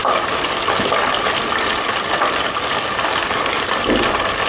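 Chicken wings deep-frying in hot oil in a stainless steel pressure-cooker pot, a steady crackling sizzle. Metal tongs stirring the wings clink against the pot about a quarter second in and again near the end.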